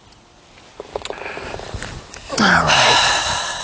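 About a second of near silence, then a few faint ticks over low outdoor background noise. About two and a half seconds in, a man lets out a drawn-out, sighing "alright" that falls in pitch and fades.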